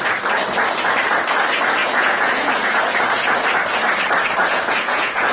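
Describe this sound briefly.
Audience applauding: many hands clapping steadily and densely, the applause at the close of a talk.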